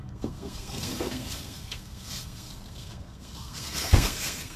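Plastic bag and cling film rustling and crinkling as they are handled, with a single dull thump about four seconds in.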